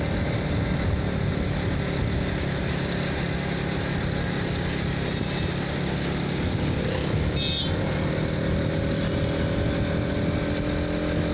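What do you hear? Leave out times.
Motorcycle engine running steadily at road speed, with wind and road noise over it.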